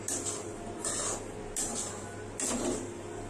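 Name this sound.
spatula stirring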